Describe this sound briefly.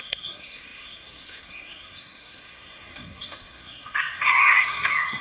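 Forest birdsong: short, high whistled calls from several birds throughout.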